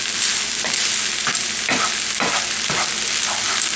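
Buckwheat kasha frying in a skillet with a steady sizzle while a wooden spatula stirs it, giving irregular scrapes and taps against the pan about twice a second.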